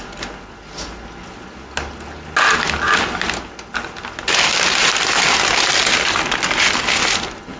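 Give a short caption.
Paper takeaway bag and paper sandwich wrapper rustling and crinkling as food is taken out and unwrapped by hand.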